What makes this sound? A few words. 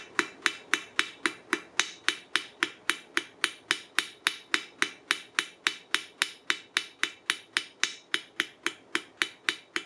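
hammer on anvil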